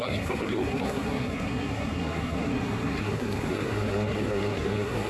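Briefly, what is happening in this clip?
Tractor engine's steady drone heard inside the cab while pulling a seed planter at work.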